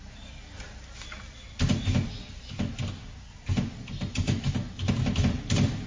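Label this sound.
computer keyboard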